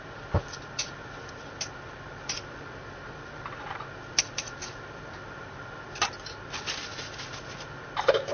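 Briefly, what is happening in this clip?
Scattered clinks and taps of a knife against a glass jar and a metal baking tray as artichoke hearts are picked out and laid on tortilla pizzas, coming in clusters. A faint steady hum runs underneath.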